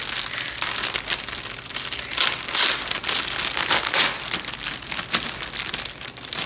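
Clear plastic garment bag crinkling and rustling as it is handled and pulled open, with a few sharper crackles about two and two and a half seconds in and the loudest near four seconds in.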